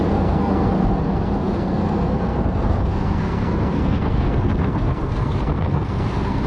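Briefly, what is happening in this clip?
Go-kart engine running hard.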